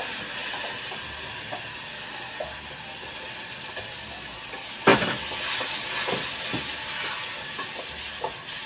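Tomato sauce sizzling in a hot pan of butter-fried chopped onion as it is stirred with a wooden spoon. A sharp knock about four and a half seconds in and lighter taps after it as the spoon meets the pan.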